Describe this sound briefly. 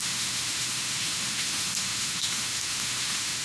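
Steady rain falling: an even hiss with scattered louder drops striking close by.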